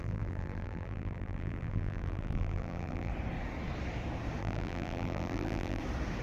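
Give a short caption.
Highway traffic passing.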